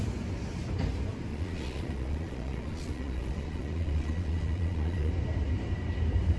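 Inside a TTC Toronto Rocket subway car, the train rumbles as it pulls out of the station and gathers speed. A thin, steady high whine sets in about a second in.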